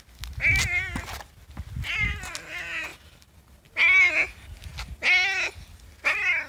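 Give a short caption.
Tabby cat meowing over and over, close to the microphone.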